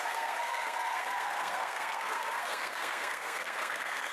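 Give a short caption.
Large audience applauding steadily.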